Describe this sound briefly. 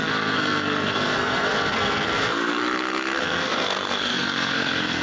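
Motorcycle engine heard on board at speed, revving up through the gears again and again and dropping back between pulls, with a steady rush of wind over it.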